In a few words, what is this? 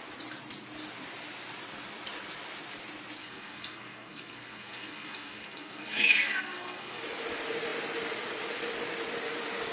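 cat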